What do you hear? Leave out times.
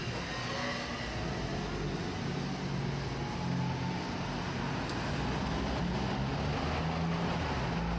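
Road traffic on a wet street.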